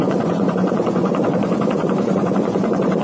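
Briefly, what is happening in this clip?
An engine running steadily with a rapid, even pulse and a low hum.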